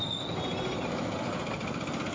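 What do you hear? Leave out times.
A motor vehicle running steadily.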